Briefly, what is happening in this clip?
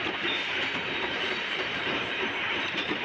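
Flywheel-driven mechanical power press running and punching steel sheet, a steady, loud, rapid metallic clatter.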